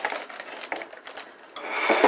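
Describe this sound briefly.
Crinkly sheet liner under freshly baked cookies rustling and crackling as the cookies are moved about on it, in short irregular crackles.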